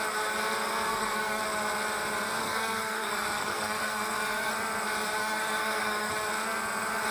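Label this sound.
drone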